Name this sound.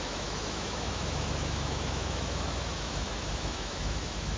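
waterfall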